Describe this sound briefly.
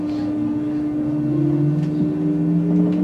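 Cabin sound of an MI84 electric train on RER A pulling into a station.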